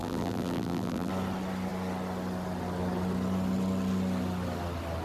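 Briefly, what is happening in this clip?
Airboat's engine and air propeller running loud and steady under way.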